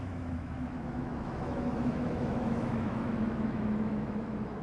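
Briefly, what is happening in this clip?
A motor running steadily, a low even hum over a noisy outdoor background.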